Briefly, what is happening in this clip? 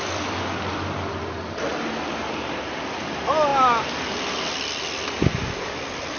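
A group of cyclists riding past on a paved path, with the riders talking and calling out over the noise of the bicycles.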